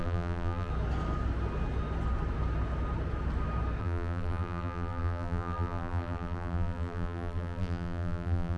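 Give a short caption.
Downtown street ambience: a steady low rumble of road traffic.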